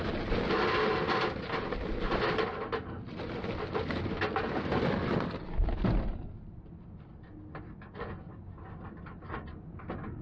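Charcoal briquettes poured from a paper bag into a small metal grill, rattling and clattering for about six seconds and ending with a thump. After that come quieter scattered clinks as the briquettes are shifted around in the grill.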